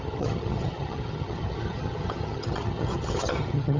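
Sparse light metallic clicks and taps from submersible-pump parts being handled on the pump shaft: a shim washer is fitted and an Allen key is brought up to gauge the impeller clearance. The loudest click comes about three and a half seconds in, followed by a low handling rumble near the end.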